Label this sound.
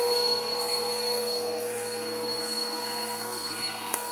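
vacuum cleaner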